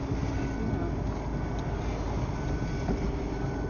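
Audi RS6 driving slowly along a snow-covered road while towing skiers: a steady low rumble of engine and tyres.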